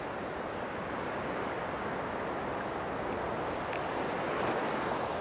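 Sea surf: rows of small waves breaking and washing onto the shore in a steady rush that swells a little about four and a half seconds in.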